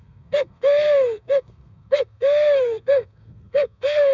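Dove whistle blown to imitate a collared dove's three-note call: a short coo, a longer coo that rises and falls, then a short coo. The phrase repeats about three times, roughly one and a half seconds apart.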